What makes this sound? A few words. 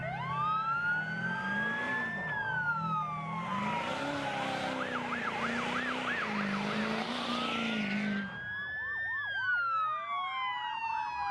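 police siren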